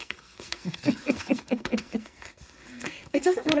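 Cardboard pen box being shaken to free a tightly fitted pen, with scattered light knocks, while a woman makes a quick run of short voiced sounds in the first half.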